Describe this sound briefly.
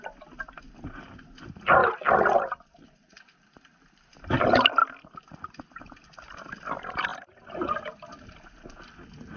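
Water rushing and gurgling past a GoPro camera in its underwater housing, muffled.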